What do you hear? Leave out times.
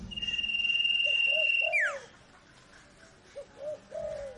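Scops owl (sirtu) calls.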